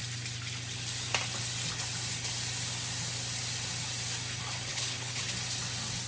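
Kitchen tap running in a steady stream while hands are washed under it, shut off abruptly near the end.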